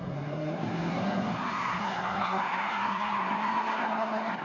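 Subaru Impreza WRX STI's turbocharged flat-four revving hard on an autocross run. The engine note climbs in pitch over the first second or so, then holds. Tyres squeal steadily through the second half as the car corners, then the sound drops away just before the end.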